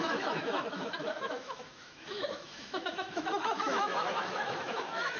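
Studio audience laughing, in two waves with a short lull about one and a half seconds in.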